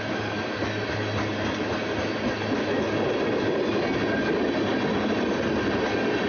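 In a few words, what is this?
train cars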